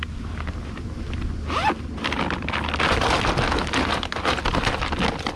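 Zipper of a fish bag being pulled along, mixed with rustling as a caught trout is stowed. A rapid rasping run of clicks starts about one and a half seconds in.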